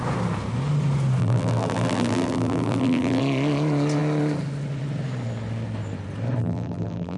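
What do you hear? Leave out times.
Rally cars driving hard on a gravel stage, one after another, engines revving up and dropping back repeatedly through gear changes, with tyres working on the loose surface. The sound breaks off abruptly several times as one car's pass gives way to the next.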